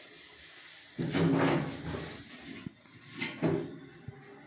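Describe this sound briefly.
Parts of a kitchen chimney hood being fitted back by hand: the steel filters and panel scrape and rub as they are pushed into place, with a few sharp knocks.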